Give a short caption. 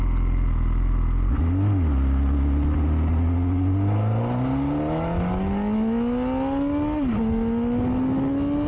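The 2006 MV Agusta F4 CC's 1078 cc inline-four runs at low revs.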